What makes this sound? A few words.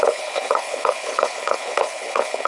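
rubber stamp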